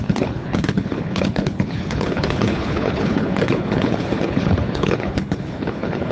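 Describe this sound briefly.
Fireworks display.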